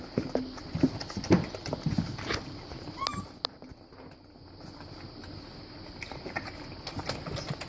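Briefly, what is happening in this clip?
A litter of puppies suckling at once from their mother dog, a rapid, irregular run of smacking and clicking sucks, really loud.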